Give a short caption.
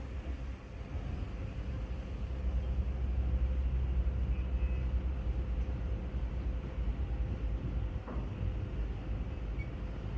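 Steady low rumble of the ferry's engines over the wash of water.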